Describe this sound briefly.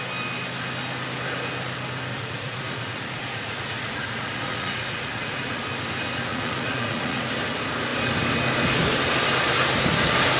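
BNSF diesel locomotives leading an intermodal train approach and pass at speed: a steady engine drone that grows louder, with the wheels clattering and banging over the rail crossing diamond.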